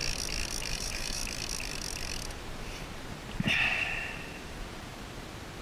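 Fishing reel's ratchet buzzing with fast, even clicks for about two and a half seconds while a hooked blue shark is played on the rod, then stopping. A single sharp knock comes about three and a half seconds in.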